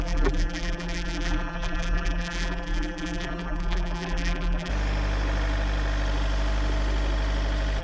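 Peugeot 407's 2.0 HDi four-cylinder turbodiesel engine running steadily at a fast idle of about 1500 rpm, the accelerator held down so the engine warms up and the thermostat opens while air is bled from the cooling system.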